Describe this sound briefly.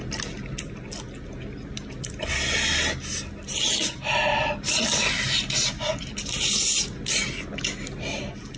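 Close-up eating sounds: a cooked goat's head being torn apart by hand, with wet chewing and slurping in many short, irregular bursts.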